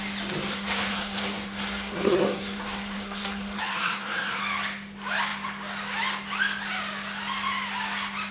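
A brush scrubbing a foam-covered tire and alloy wheel in short strokes. Partway through, this changes to a pad wiping a tire sidewall, with wavering squeaks rising and falling in pitch. A steady low hum runs underneath throughout.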